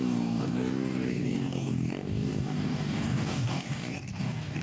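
Racing motorcycle engines revving hard, their pitch rising and falling as the riders work the throttle, with a brief drop in level a little before four seconds in.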